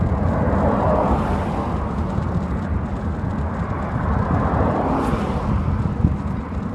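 Steady low rumble of wind buffeting the microphone and road noise from moving along a road, swelling twice, about a second in and again about five seconds in.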